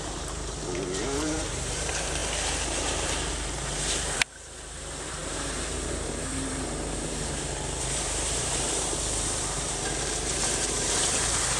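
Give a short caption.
Jeep Wrangler engine revving up and down as it drives through mud.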